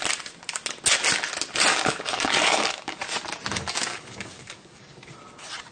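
Foil wrapper of a Sim City: The Card Game booster pack being torn open and crinkled, loud crackling that dies down about three seconds in, followed by faint handling of the cards.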